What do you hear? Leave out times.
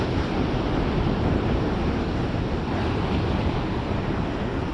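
Sea surf washing and breaking against breakwater rocks in a steady rush, with wind buffeting the microphone.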